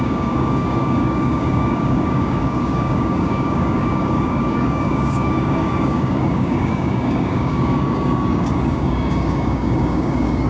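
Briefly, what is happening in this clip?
Cabin noise of a Boeing 737 MAX 8 in flight, heard inside the cabin at a window seat beside its CFM LEAP-1B engine: a steady, loud rumble of engine and airflow.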